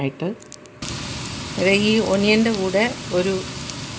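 Onions frying in hot oil in a steel pot: a steady sizzle that sets in suddenly about a second in, with a voice talking over it.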